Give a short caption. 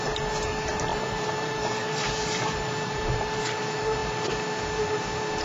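Steady electrical hum with a high whine over a hiss, broken by a few faint clicks and taps.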